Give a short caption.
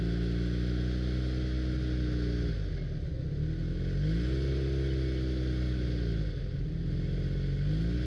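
Snowmobile engine running under way, its pitch rising and falling over and over as the throttle is opened and eased.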